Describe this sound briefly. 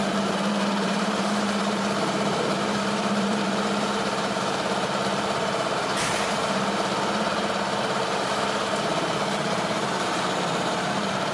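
Hidea HDF6HS four-stroke 6 hp outboard motor running steadily, being run with its fuel supply shut off to burn the petrol out of the carburetor before storage.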